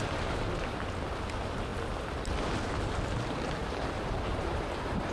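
Steady rain falling on a wet street, with scattered sharp drop ticks close by and a deep rumble underneath.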